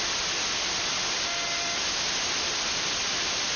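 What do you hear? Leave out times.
Loud, steady static hiss filling the audio track in place of the talk, with a thin buzzing tone that cuts in and out at irregular intervals about a dozen times.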